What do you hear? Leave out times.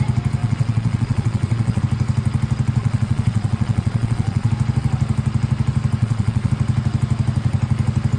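Suzuki Raider J Fi 115's single-cylinder four-stroke engine idling steadily with its throttle body open to the air, freshly set to 0.04 mm intake and 0.11 mm exhaust valve clearance.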